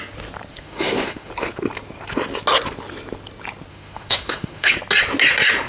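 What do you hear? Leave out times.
Close-miked eating of masala Maggi instant noodles: chewing and slurping mouthfuls of noodles, with small clicks of a fork on the plate.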